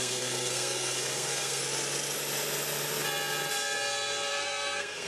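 Pulling tractor's engine running hard under load while dragging a weight sled, its note dropping about three and a half seconds in. A steady horn blast sounds over it from about three to five seconds in.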